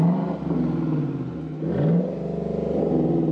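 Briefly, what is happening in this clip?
Chevrolet Silverado V8 through an AWE catback exhaust with quad tips, revved repeatedly with the pitch rising and falling.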